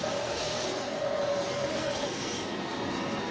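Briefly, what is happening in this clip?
Steady engine and running noise inside the cab of a British Rail Class 47 diesel locomotive, from its Sulzer 12LDA28 twelve-cylinder engine.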